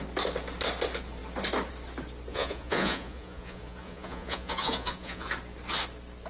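Short, irregular scuffling and slapping noises, about a dozen spread over several seconds, as a plucked chicken is swung and handled in the cook's hands.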